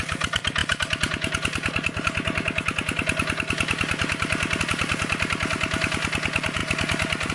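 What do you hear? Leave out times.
Small tractor engine running steadily with a rapid, even beat.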